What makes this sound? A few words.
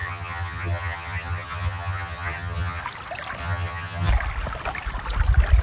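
stream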